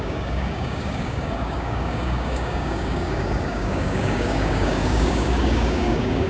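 Road traffic passing close by, louder a few seconds in as a minivan drives past, over the running of a Seoul Subway Line 4 electric train pulling out of the station. A couple of faint clicks come near the end.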